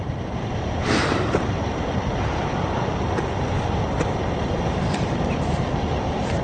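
Steady low outdoor background rush, with a sharp click near the start, a brief louder rustle about a second in and a few faint ticks from the handheld camera being moved.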